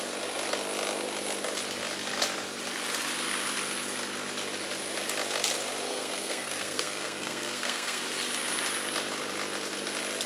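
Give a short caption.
Walk-behind gas lawn mower engine running steadily while cutting grass.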